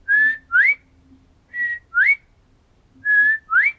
Sound effects > Animals
A bobwhite. Human imitation.